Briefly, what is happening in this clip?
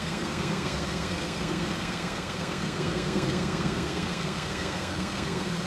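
Steady low hum under an even hiss of background noise, with no distinct events.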